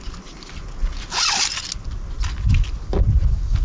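Webbing strap pulled quickly through a RollerCam cam buckle to undo it: one short zipping rasp about one and a half seconds in, followed by a few low thumps from handling.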